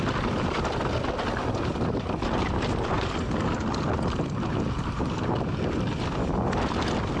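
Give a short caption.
Mountain bike riding down a rocky dirt trail: tyres rolling and crunching over dirt and stones, and the bike rattling over bumps, under steady wind noise on the microphone.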